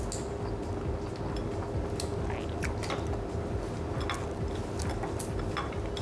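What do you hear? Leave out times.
Close-miked eating of shell-on halabos shrimp: scattered wet clicks and crackles of chewing and shell, irregular throughout, over a steady hum.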